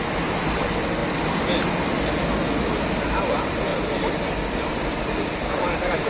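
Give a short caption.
Roadside street ambience: continuous traffic noise with several people talking indistinctly nearby.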